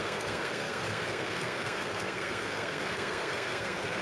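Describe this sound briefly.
OO gauge model diesel locomotive and its rake of hopper wagons running on the track: a steady rumble and hiss of motor and wheels.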